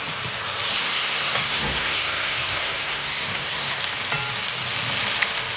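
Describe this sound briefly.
Oil sizzling in a pot of frying spiced beans and dried shrimp as soaked, drained basmati rice goes in and is stirred.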